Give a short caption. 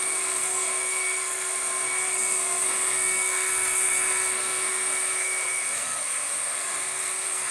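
Canister vacuum cleaner motor running steadily with a high whine, its exhaust blowing air upward.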